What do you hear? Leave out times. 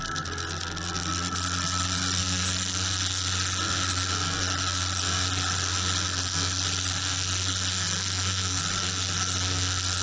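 Motorcycle engine running at a steady cruise, heard from the rider's seat.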